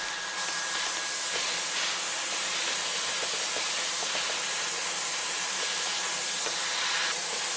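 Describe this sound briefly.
Dyson vacuum cleaner running steadily with a crevice tool, sucking dried cat litter and hair out of a carpet cleaner's brush housing.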